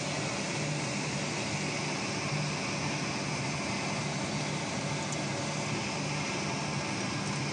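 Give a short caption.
Multi-wire copper wire drawing machine with in-line annealer running: a loud, steady mechanical drone and whir that never breaks.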